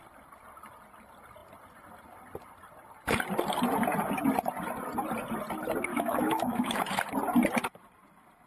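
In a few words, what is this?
scuba bubbles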